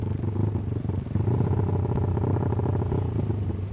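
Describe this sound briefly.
Motorcycle engine running steadily while riding, heard from on board the bike, its pitch shifting a little with the throttle.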